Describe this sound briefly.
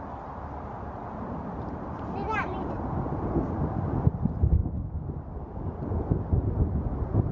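Thunder rumbling.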